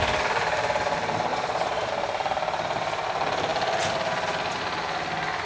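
Machinery running steadily in the background, a fast, even mechanical rattle with no pauses.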